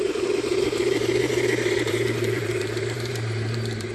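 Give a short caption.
G gauge garden-railway model steam locomotive and coaches running past on the track.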